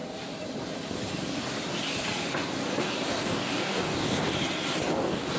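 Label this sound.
train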